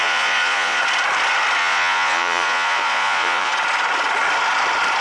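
1971 Panther snowmobile's 760 two-stroke engine running steadily.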